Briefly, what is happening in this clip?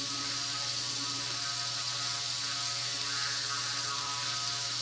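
Electric toothbrush running while brushing teeth.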